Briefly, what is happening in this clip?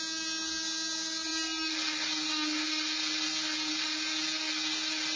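Homemade mini CNC machine running: a steady motor whine over a hiss.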